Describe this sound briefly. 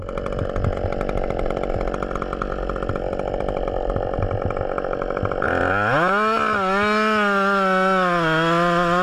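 Husqvarna gas chainsaw running.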